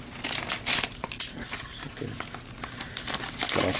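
Scissors snipping through a plastic mailer bag in a quick run of short crisp cuts, then the bag crinkling and rustling as it is pulled open, loudest near the end.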